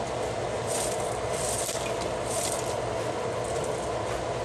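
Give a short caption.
Metal utensils clinking now and then against a kadhai and strainer as fried pakoras are lifted out of the oil, over a steady low kitchen hum.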